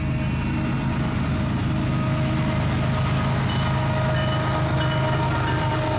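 Kansas City Southern freight train led by a GE ES44AC, with EMD SD70ACe diesel locomotives behind it, approaching and passing close by. The locomotives give a loud, steady low engine drone and rumble, and a horn's steady chord tones sound over it.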